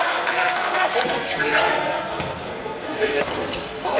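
Indoor futsal play in an echoing sports hall: ball kicks and shoe squeaks on the court floor, with players' voices calling.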